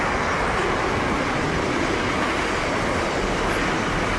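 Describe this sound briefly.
Long container freight train rolling past at speed.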